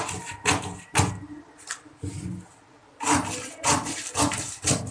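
Large tailor's shears cutting through a paper pattern: a run of about four snips roughly half a second apart, a pause about two seconds in, then another run of about five snips.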